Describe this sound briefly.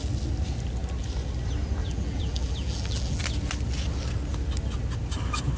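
Short, high-pitched squeaks and yips from a puppy and baby monkey at play.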